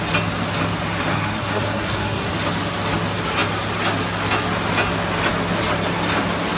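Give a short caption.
Automatic packing machine for plastic cutlery running.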